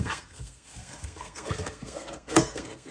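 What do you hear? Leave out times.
Corrugated cardboard mailer boxes being folded and assembled by hand on a desk: an irregular run of scrapes, creases, rustles and sharp taps of cardboard on the tabletop.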